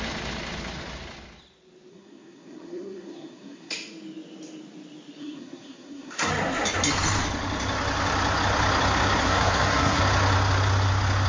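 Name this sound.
diesel engine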